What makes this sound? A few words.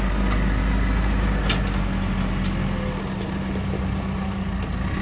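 wheel loader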